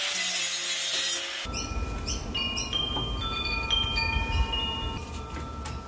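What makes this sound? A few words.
angle grinder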